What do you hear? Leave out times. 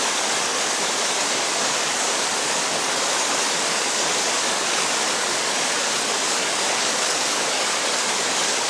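River rapids: water pouring over a low rocky drop and rushing down the channel, a steady, unbroken rush of white water.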